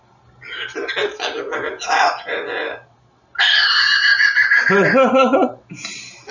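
Moluccan cockatoo babbling in mumbled, speech-like chatter, then a loud call held on one pitch about three and a half seconds in, followed by laughter.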